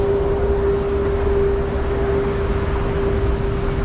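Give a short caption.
Steady city street traffic rumble, with a constant hum held unchanged through it.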